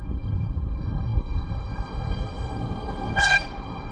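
Wind and road noise from riding a bicycle, with one short, high-pitched horn toot about three and a half seconds in.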